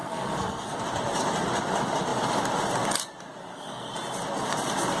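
Rustling and crinkling of a paper strip handled close to the microphone. It grows louder for about three seconds, drops off sharply with a click, then builds again.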